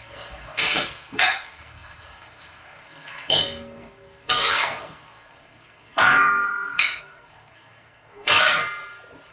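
Metal ladle scraping and knocking against a metal wok and a serving plate while stir-frying greens, about seven uneven strokes. Several of them leave a short metallic ring.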